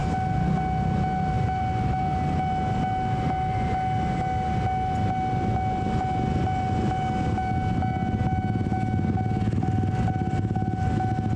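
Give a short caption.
Level-crossing warning alarm sounding one steady, unbroken high tone, over the low rumble of idling cars and motorbikes waiting at the closed crossing.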